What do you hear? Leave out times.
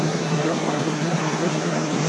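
Steady whir of a running electric fan.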